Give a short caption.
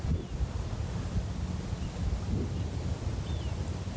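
Wind buffeting the microphone: a gusty low rumble that rises and falls, with a few faint short high chirps.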